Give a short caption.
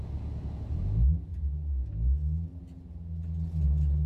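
Honda Civic Type R's four-cylinder engine heard from inside the cabin.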